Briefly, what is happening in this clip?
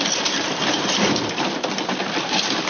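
A flock of racing pigeons crowding into wooden feeding baskets: wings flapping and many beaks pecking grain on the basket floors. The result is a dense, continuous clatter of rapid taps.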